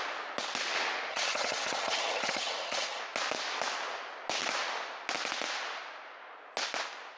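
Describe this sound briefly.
A string of small Piko Pirát firecrackers (a firecracker carpet) going off.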